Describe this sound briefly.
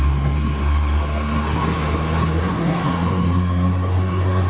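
Regional passenger train moving along a station platform: a steady low drone with a faint high whine that rises slowly.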